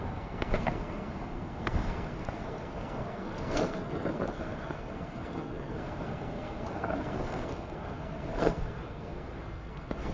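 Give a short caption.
Longboard wheels rolling steadily over an asphalt path, with wind on the microphone and a few short knocks from bumps along the way.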